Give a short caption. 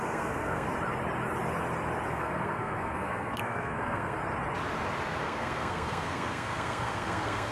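Steady city traffic and rail noise from metro trains running on open track, with an emergency siren wailing in the mix.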